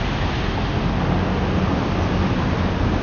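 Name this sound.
car horn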